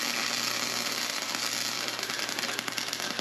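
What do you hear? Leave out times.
Flux-core arc welding with .030 Harbor Freight Vulcan self-shielded wire.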